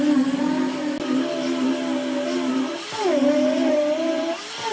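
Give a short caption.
Compact trim router running with a steady high-pitched whine as it routes into wood.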